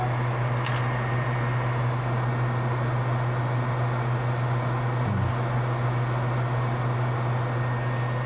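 Steady low electrical hum with an even fan-like hiss from running bench equipment, and a single faint click about half a second in as the chip is set down with tweezers.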